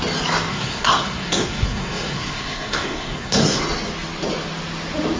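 A metal spatula stirring and scraping food in a wok over a gas burner, with a steady sizzle of frying underneath. A few sharp scrapes stand out, the loudest about a second in.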